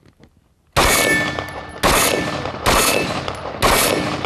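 AR-15-pattern carbine fired five times in slow, steady semi-automatic shots, about one a second, starting about a second in. Each shot is followed by a long fading echo.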